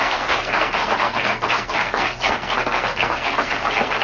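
Studio audience applauding, many hands clapping at once.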